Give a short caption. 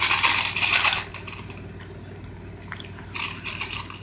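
A small box of jelly beans being handled and picked through.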